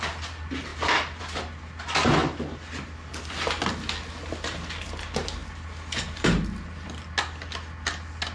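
Plastic packaging and a small cordless tool handled and set down on a hard counter: scattered clicks and knocks, the loudest about two and six seconds in.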